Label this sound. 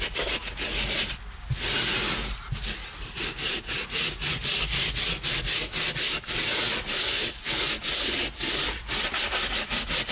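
scrubbing brush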